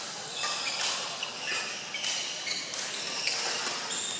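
Badminton rally: rackets striking the shuttlecock in sharp cracks about once a second, mixed with short high-pitched squeaks of court shoes on the floor mat.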